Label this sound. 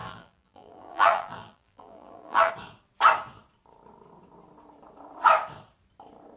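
dog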